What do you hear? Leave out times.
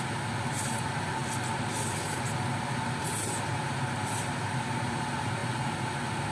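Noodles being slurped off chopsticks.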